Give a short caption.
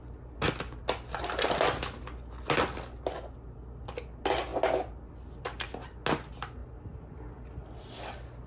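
A cat rummaging through a nylon duffel bag full of packets: irregular rustling and crinkling of plastic and foil packaging, broken by sharp clicks as items shift and knock together.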